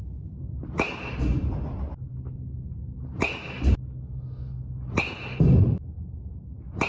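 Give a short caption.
Baseball bat hitting balls off a batting tee.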